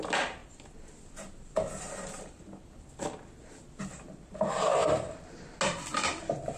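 Sliced okra gathered by hand off a wooden chopping board and dropped into a plastic bowl: soft rubbing and scraping with a few light knocks, the busiest handling about four and a half seconds in.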